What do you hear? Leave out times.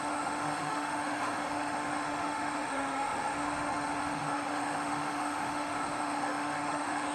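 Hydraulic pump of a LESU Hidromek HMK 490 radio-controlled excavator running as it works the scrap grapple.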